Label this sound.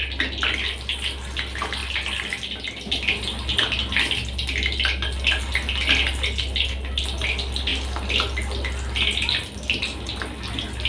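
deep frying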